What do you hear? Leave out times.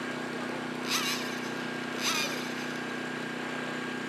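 A radio-controlled car's motor revved in quick rising-and-falling throttle blips over a steady hum.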